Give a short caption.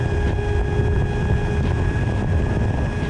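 FPV quadcopter's brushless motors and propellers whining in flight, heard from the onboard camera, over a low wind rumble on the microphone. The whine holds a fairly steady pitch with small shifts up and down.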